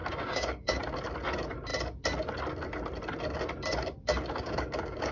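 Cricut Explore Air 2 cutting machine running as it cuts heat transfer vinyl: its carriage and roller motors whir steadily, stopping briefly about three times as the blade changes direction.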